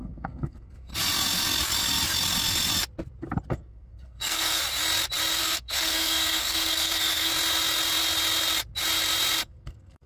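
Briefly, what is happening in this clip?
Cordless drill with a wire-wheel brush scrubbing the black casting scale off a freshly cast copper coin clamped in a vise.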